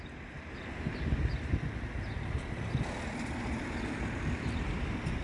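Steady low outdoor rumble, typical of distant traffic, with wind noise on the microphone.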